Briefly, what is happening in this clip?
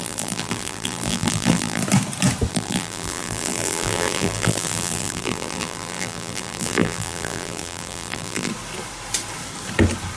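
Kittens scrambling and wrestling on a carpeted cat tower: irregular scratching, rustling of claws and paws on carpet and sisal, and small knocks.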